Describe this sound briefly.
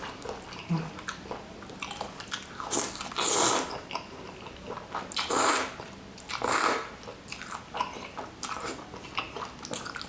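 Close-miked wet chewing of beef meatballs and rice vermicelli in thick spicy sauce, with many small clicking mouth sounds. A few louder, hissy mouth sounds stand out.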